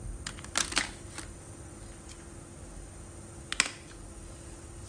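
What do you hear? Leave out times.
Sharp clicks and taps of coloring markers being handled and set down.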